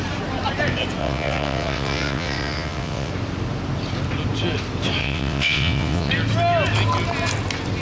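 Crack of a baseball bat hitting a pitched ball, sharp and brief, a little over halfway through. Spectators' voices rise around it over a steady low hum.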